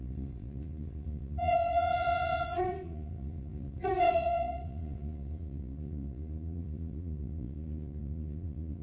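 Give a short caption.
BB 60000 diesel-hydraulic locomotive running along the line, heard from the cab as a steady low rumble.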